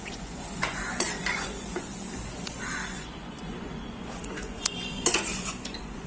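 Metal ladle scraping and clinking against a pressure cooker and a steel pan as cooked mutton curry is scooped out and transferred, with a few short sharp knocks scattered through.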